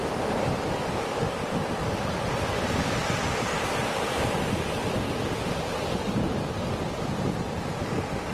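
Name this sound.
surf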